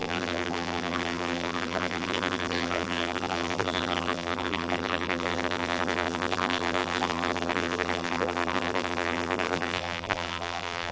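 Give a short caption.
Small woodland stream running and trickling into a clear pool: a steady sound of moving water whose level shifts a few times.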